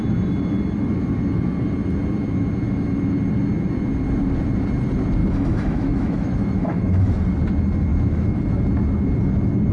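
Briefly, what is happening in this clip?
Cabin noise of a Boeing 787-8 rolling on the ground, heard beside the wing: the General Electric GEnx turbofans run at a low, steady setting under an even hum, with a thin high tone held throughout.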